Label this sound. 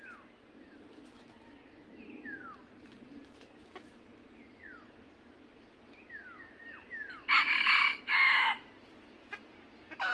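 junglefowl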